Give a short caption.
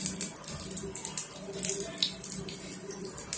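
Zucchini pancake batter sizzling in oil in a nonstick frying pan, with many small crackles and pops, over a steady low hum.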